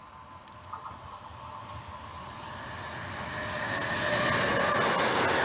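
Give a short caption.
Freight train hauled by an ÖBB class 1293 Siemens Vectron electric locomotive approaching and passing close by.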